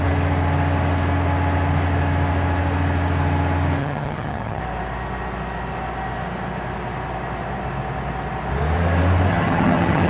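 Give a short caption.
Hitachi ZX 870-3 high-reach demolition excavator's diesel engine running steadily under hydraulic load.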